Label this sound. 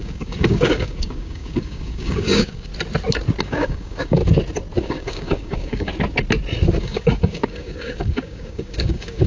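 hand tools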